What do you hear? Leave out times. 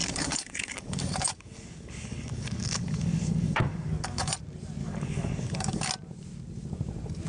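Sharp metallic clicks and clacks of an M32 40mm revolver-type grenade launcher being handled and loaded, its frame opened and cylinder worked, about a dozen separate clicks with a low wind rumble underneath.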